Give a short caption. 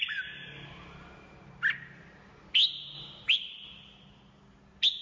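Red-whiskered bulbul singing.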